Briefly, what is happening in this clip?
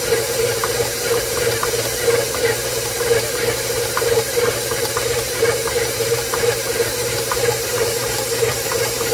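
Electric stand mixer running steadily with a dough hook kneading bread dough in a stainless-steel bowl: an even motor hum with faint light ticks.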